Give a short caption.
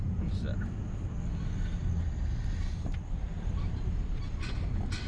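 Steady low rumble of a Ford SUV driving, heard from inside the cabin, with scattered knocks and clicks.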